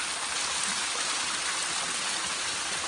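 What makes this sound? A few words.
stream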